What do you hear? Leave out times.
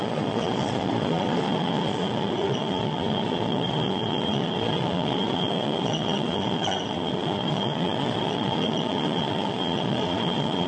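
Siemens Cityval driverless metro train pulling away from a station and accelerating into a tunnel, heard from inside the train.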